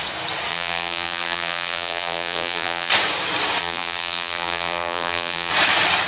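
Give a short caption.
Rustling and swishing of a tent's PU-coated polyester roof panel as it is dragged off over the tent.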